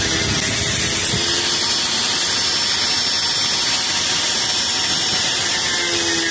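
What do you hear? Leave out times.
Handheld electric angle grinder running continuously with its disc against a plastic part, grinding it down. The motor's pitch sags and recovers several times as the disc is pressed into the work and eased off.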